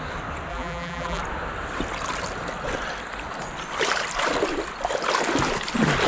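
Steady rush of river water. From about four seconds in comes a run of uneven scuffs of footsteps and clothing rustle on a rock bank.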